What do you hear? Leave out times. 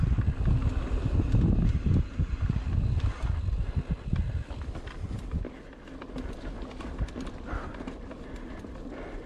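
Rockrider AM 100S mountain bike riding over a rough forest trail: tyres on the ground and the bike rattling, with many quick clicks and knocks.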